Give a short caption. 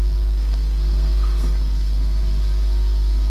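Steady electrical mains hum: a low tone with a ladder of even overtones that runs unchanged underneath.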